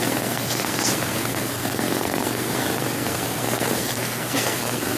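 Sphynx cats purring faintly and steadily, with a couple of soft clicks.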